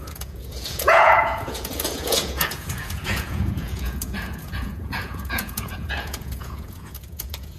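A miniature schnauzer barks once, loudly, about a second in. Then comes a run of quick, irregular clicks of the dogs' claws on the wooden stairs as they run up.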